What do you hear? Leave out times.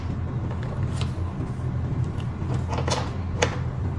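Scattered clicks and knocks of hands and tools working on an electric scooter's front fork, fender and brake hardware.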